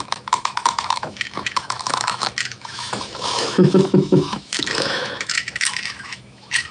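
Handling of a paper bracelet sizer with a gold bangle on it, a rustling, crinkling sound broken by many small clicks and taps. There is a brief hum of voice about three and a half seconds in.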